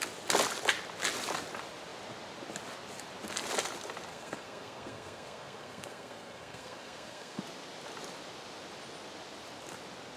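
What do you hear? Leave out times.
Hand-operated tree puller being worked on a felled tree.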